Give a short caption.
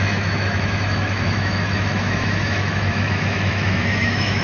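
Bell AH-1J Cobra's turboshaft engine starting up.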